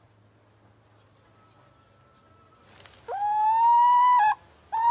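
Chicken calling: after a quiet stretch, one long drawn-out call of about a second, then a shorter second call near the end.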